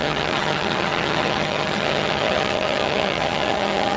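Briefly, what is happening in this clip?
Lexus IS300 race car's 3.0-litre inline-six engine running hard at sustained speed, heard from inside the stripped cabin over heavy road and wind noise.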